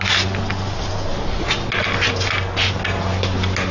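Irregular light metallic clicks and rattles as washers and nuts are handled and fitted onto the bolts of a sewing-machine motor's mounting bracket, over a steady low hum.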